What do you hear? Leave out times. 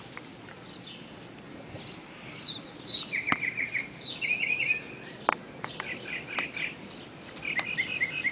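Chorus of small animal calls.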